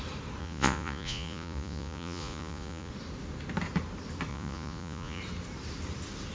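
A few light clicks and taps as a small wired motor unit is handled and set down on a plastic lid, the sharpest about half a second in and two close together about three and a half seconds in, over a steady low background rumble.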